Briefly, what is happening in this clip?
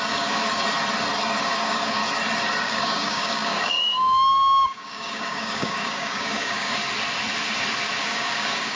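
A1 Pacific steam locomotive 60163 Tornado standing in steam.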